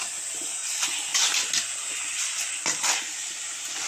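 Chicken pieces frying with onions in a large metal pan, a steady sizzle, while a metal ladle stirs them. The ladle scrapes and knocks against the pan in a quick cluster about one and a half seconds in and again about three seconds in.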